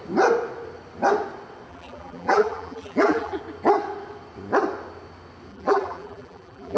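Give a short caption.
Huskita puppy barking.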